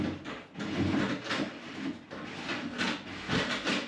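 Cord or cable being pulled by hand down through a downlight hole in a plasterboard ceiling, scraping and rustling in a string of uneven pulls.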